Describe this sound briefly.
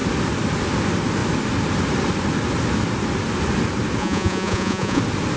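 River waterfall.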